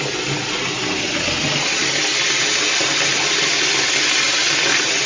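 Water running steadily from a hand-held shower head into a partly filled bathtub as it fills.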